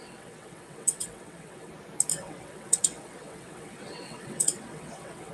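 Four pairs of faint, short clicks, irregularly spaced, over quiet room tone: computer mouse clicks.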